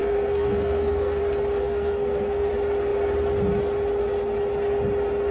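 Corn-cob broth running steadily from the spigot of an electric canner through a mesh strainer into a container, over a steady hum.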